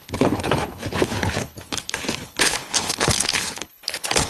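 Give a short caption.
A sealed evidence box being opened and its packaging handled: irregular crinkling, tearing and rustling with many small sharp crackles, in uneven spurts with brief pauses.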